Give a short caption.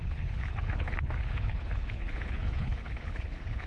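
Mountain bike descending a dirt trail: wind buffets the camera microphone in a steady low rumble, over constant crunching from the tyres and rapid rattling clicks from the bike.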